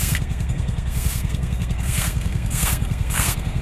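A fingertip scraping through frost on a motorcycle seat in five short strokes, over an idling engine.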